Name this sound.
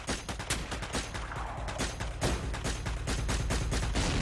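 gunfire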